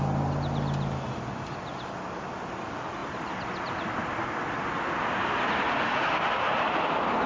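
A passing vehicle whose noise swells to a peak about five and a half to six and a half seconds in and then fades, with faint bird chirps. A low steady hum cuts off about half a second in.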